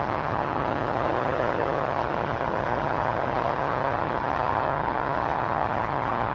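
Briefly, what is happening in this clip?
Steady noise of dense motorway traffic, cars and lorries rolling past at speed, mostly tyre roar on the road surface.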